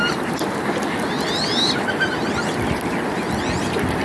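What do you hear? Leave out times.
A bird calling.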